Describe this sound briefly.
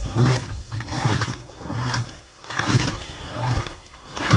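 Electrolux LDD16 16 kg top-loading washing machine agitating a load on its extra-low water level.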